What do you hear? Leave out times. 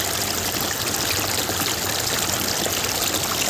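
Water flowing steadily along a shallow earthen irrigation channel, a continuous trickling stream over mud and debris.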